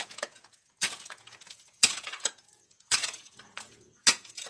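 A small long-handled hoe chopping into gravelly soil: five strikes about a second apart, each followed by a short rattle of loose dirt and stones.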